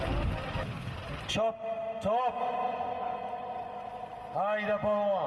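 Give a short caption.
A man's loud, drawn-out calls.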